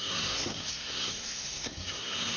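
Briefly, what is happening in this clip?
Automatic paint-brush finishing line running: the rotary indexing table and its pneumatic stations clatter and click continuously, over a steady high whine.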